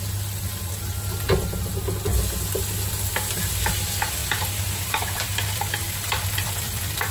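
Rice coated in raw egg yolk tipped into a hot wok of oil and onions, sizzling, with scattered clicks and scrapes of a wooden spatula against the bowl and wok. The sizzling picks up about two and a half seconds in as the rice lands in the oil.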